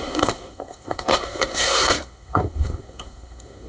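A few light plastic clicks and taps, the loudest about a second in, as a plastic ink-pad case is opened and a clear acrylic stamp block is handled. There is a brief soft rustle around two seconds in.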